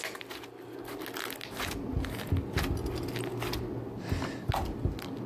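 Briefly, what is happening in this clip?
Fingers poking and pressing a sticky blue slime, giving irregular sharp pops and crackles as it sticks to and pulls off the fingers and table.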